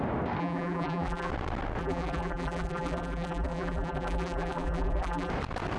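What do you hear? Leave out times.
Explosive demolition of a high-rise building.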